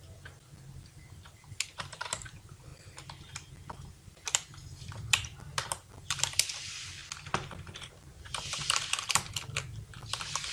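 Computer keyboard typing, faint, with irregular keystrokes in quick clusters over a steady low hum.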